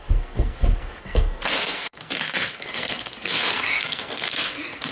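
A few low thumps, then Christmas wrapping paper on a gift box crinkling and tearing in repeated bursts as a child's hands rip at it.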